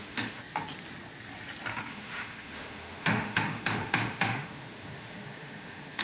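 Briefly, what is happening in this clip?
Oil sizzling steadily as small dough fritters deep-fry in a pot, with sharp metallic taps from a metal skimmer.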